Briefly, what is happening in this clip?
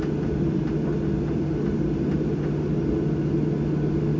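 Boeing 737 jet engines at idle heard from inside the passenger cabin while the airliner taxis after landing: a steady rumbling hum with a constant low drone that does not change.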